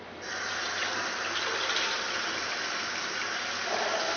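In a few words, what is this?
water tap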